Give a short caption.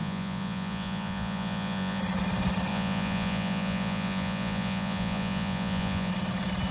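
A JAGKING 5330D direct-drive industrial sewing machine runs steadily, stitching through a thick black leather-like strip, with an even hum.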